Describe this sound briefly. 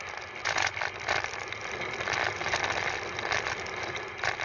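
Constant rush with rapid, irregular rattling and clicking from a bicycle and its handlebar-mounted camera shaking over the tarmac on a fast road descent.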